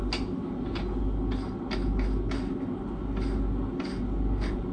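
Small light clicks, about two or three a second, from hands fitting and turning the lid of a diesel generator's fuel filter housing after a new seal has gone in, over a steady low hum of machinery.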